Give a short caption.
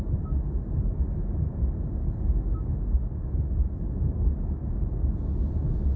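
Steady low rumble of a car driving at road speed, tyre and engine noise heard from inside the car.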